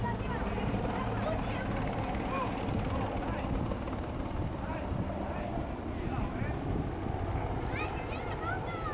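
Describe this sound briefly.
Race-convoy motorcycles and cars passing on the road.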